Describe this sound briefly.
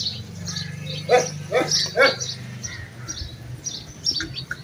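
Small birds chirping in many short, high calls, faint and scattered throughout.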